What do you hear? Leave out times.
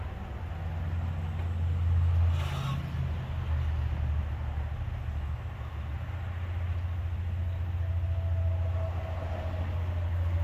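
Axial SCX10 II radio-controlled rock crawler's electric motor and gear drivetrain whining faintly, the pitch rising and falling with throttle as it crawls, under a loud, uneven low rumble.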